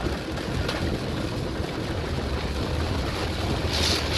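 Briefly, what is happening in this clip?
Heavy rain and road spray hitting a car's windshield and roof, heard inside the cabin over steady engine and tyre noise.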